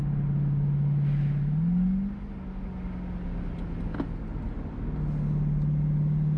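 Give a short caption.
Mercedes-Benz SLK55 AMG's 5.5-litre V8 engine pulling up a mountain pass, heard from inside the car.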